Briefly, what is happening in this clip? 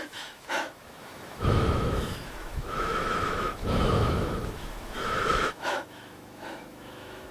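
Heavy, ragged breathing with a few short whimpers.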